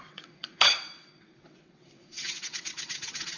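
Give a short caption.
A metal fork clinks and scrapes against a ceramic plate as dry fish-fry breading is mixed.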